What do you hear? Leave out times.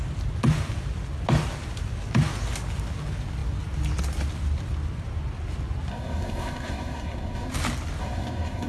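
A hand-held blade chopping into a woody branch.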